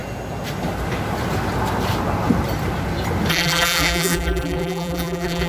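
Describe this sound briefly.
Metal hand tools clinking and knocking while the front wheel is taken off, with sharp ringing clinks scattered throughout.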